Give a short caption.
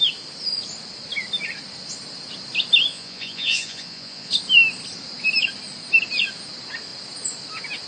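Outdoor nature ambience.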